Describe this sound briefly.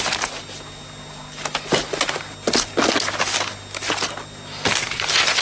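Paper rustling and pages being leafed through in a file, with scattered clicks and knocks as things are handled on a desk, over a low steady hum.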